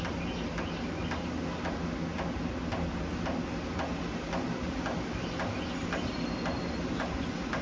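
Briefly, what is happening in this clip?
Distant jet airliner flying high overhead, a steady low rumble.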